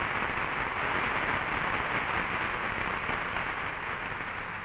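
Audience applauding, a steady clatter of many hands that dies away toward the end.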